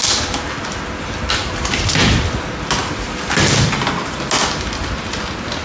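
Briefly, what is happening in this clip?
Plastic mesh basket knocking and scraping on a tiled floor as monkeys tip it over and push it about.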